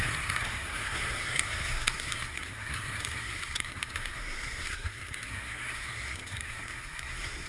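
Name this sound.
skis on snow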